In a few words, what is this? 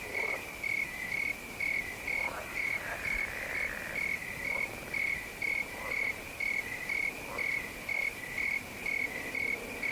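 cricket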